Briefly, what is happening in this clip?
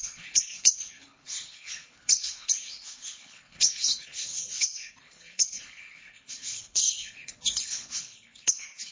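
Fischer's lovebirds chirping and squawking: shrill, high-pitched calls in quick bursts, several birds at once, with a few sharp clicks among them.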